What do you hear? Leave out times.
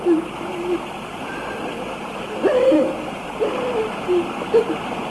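A woman's voice crying in short, halting sobs and moans that bend up and down in pitch and break off, over steady soundtrack hiss.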